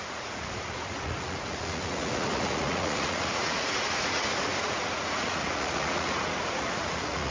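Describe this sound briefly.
Ocean surf.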